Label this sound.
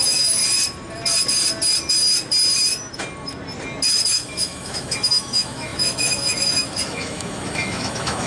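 train wheels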